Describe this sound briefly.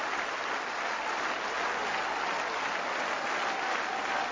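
Large audience applauding steadily, with a few short calls rising above the clapping.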